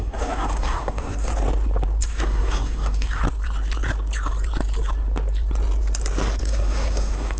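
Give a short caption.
Close-miked crunching and chewing of porous foam ice: many sharp, crackly crunches as frozen chunks are bitten and ground between the teeth, over a steady low hum.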